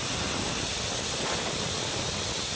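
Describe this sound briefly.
Beer bottle filling and capping machine running: a steady, loud hiss of machinery noise with occasional faint clicks, and a lower rumble that comes and goes.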